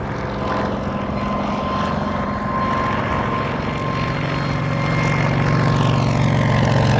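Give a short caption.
Kamov Ka-26 helicopter flying low.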